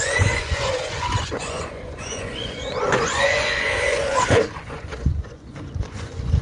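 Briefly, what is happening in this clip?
Arrma Big Rock RC monster truck's electric motor whining up in pitch as the truck accelerates, several times over.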